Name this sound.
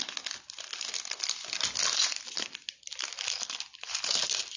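card pack wrapper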